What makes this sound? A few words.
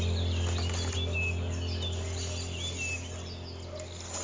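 birdsong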